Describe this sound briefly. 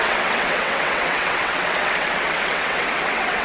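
Large indoor crowd applauding, the clapping slowly dying down.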